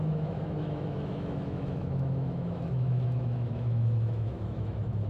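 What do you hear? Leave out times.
1975 Ford Bronco's engine heard from inside the cab while driving.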